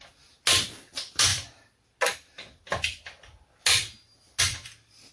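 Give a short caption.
Click-type torque wrench tightening a truck's wheel lug nuts to 110.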